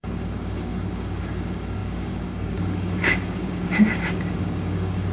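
A steady low mechanical hum, with a few brief faint clicks or chirps over it.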